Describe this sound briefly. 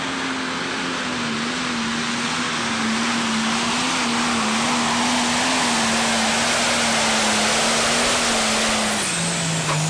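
Case IH Pro Stock pulling tractor's turbocharged diesel engine at full throttle, hauling a weight-transfer sled.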